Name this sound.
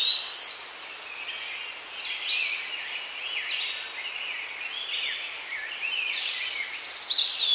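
bird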